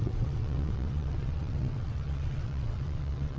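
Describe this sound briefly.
1979 pickup truck's engine running while driving, heard from inside the cab with a steady low hum and road noise.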